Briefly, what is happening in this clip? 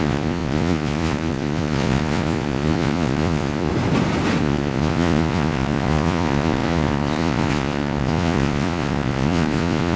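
Freight train of BTPN tank wagons rolling past, a steady rumble with the clickety-clack of wheels over rail joints.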